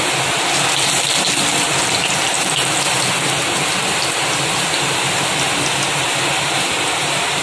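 Breadcrumb-coated egg kababs deep-frying in hot oil: a steady sizzle with fine crackles, broken by a momentary gap near the end.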